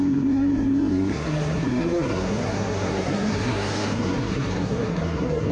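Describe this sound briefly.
Sportsman stock car's engine heard from inside the cockpit at racing speed.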